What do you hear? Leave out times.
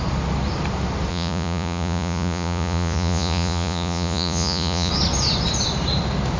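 Outdoor ambience: a steady low background rumble.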